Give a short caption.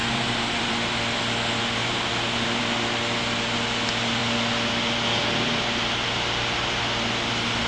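Series 8000 electric multiple-unit train at the platform: steady hum of its air-conditioning and auxiliary equipment, several steady tones over a noise haze.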